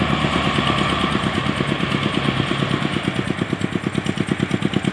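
Diesel engines of an MF 375 tractor and a Belarus 510 tractor pulling a heavily loaded sugarcane trolley, slowly fading, with an even rapid thudding of about ten beats a second that grows clearer toward the end.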